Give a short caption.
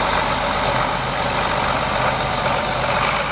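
Case Agri King 1370 tractor's six-cylinder diesel engine running steadily as the tractor drives and turns on dirt.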